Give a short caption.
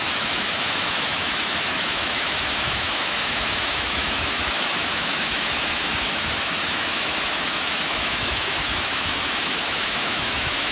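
Waterfall plunging into a rock pool: a steady, even, hissing rush of falling water.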